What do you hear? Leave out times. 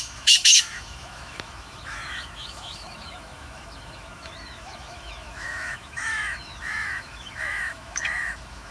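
Black francolin calling.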